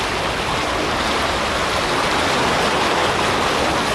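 Ocean surf washing against rocks, a steady rush that swells and eases; it cuts off suddenly near the end.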